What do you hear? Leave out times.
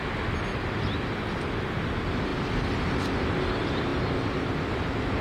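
Steady outdoor background noise, a low rumble with a hiss over it.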